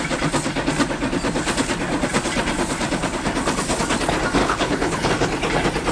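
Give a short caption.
Lancashire & Yorkshire Railway Class 21 'Pug' 0-4-0 saddle tank steam locomotive working a short goods train, with quick, regular exhaust beats.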